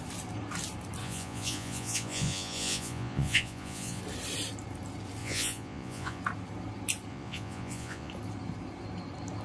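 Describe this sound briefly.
Close-miked eating by hand: open-mouthed chewing and lip smacks as he eats rice and mutton intestine curry, with wet squishing of rice being mixed by fingers on a banana leaf.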